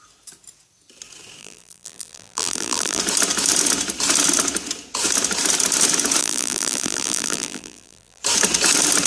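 Black vintage sewing machine stitching through cloth, sewing a second row of stitching. Light handling clicks come first; the machine starts about two and a half seconds in, runs for about five seconds with a brief break partway, then gives one more short burst of about a second near the end.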